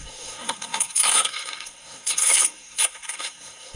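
Chunks of chromium metal dropped into an empty glass beaker, clinking and rattling against the glass in three short bursts.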